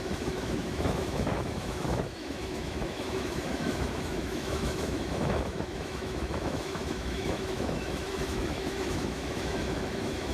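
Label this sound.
freight train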